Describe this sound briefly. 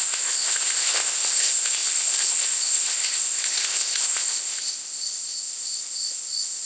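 Steady high-pitched insect chorus with an even, pulsing chirp running through it, over scattered rustles and clicks of gear being handled and footsteps in grass.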